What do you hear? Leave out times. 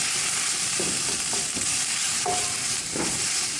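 Rice, kimchi and vegetables sizzling in a frying pan while a wooden spatula stirs and scrapes it, with scattered clicks of the spatula on the pan.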